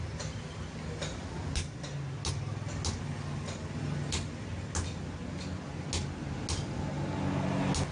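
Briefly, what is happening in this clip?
Hammer blows on a hot-cut chisel driven into a glowing steel blade on an anvil.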